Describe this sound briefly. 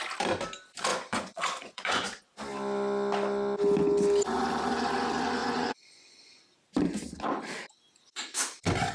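A single-serve pod coffee maker in use: clicks and knocks of handling.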